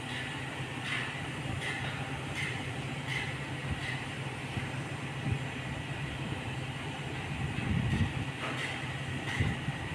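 Crane's diesel engine running steadily with a low hum, while the duct is being lifted, with short ticks recurring every second or so.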